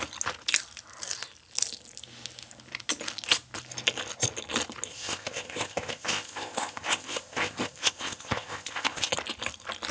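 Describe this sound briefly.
Close-miked crunching bites and chewing of crispy fried chicken with a crisp glazed coating, sharp crackles coming thick and fast with a couple of brief pauses.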